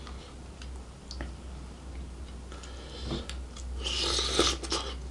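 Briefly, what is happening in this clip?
Close-miked eating of grilled seafood.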